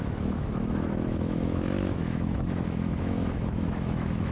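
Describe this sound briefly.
Single-cylinder dirt bike engine running as the bike climbs a dirt trail, its pitch rising and falling with the throttle.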